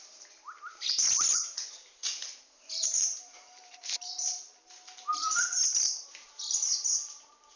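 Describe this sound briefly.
Common blackbird fledgling calling over and over.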